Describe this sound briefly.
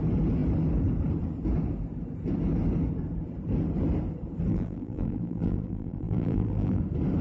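Car cabin noise while driving: a steady low engine and tyre rumble, with a few brief whooshes of oncoming vehicles passing.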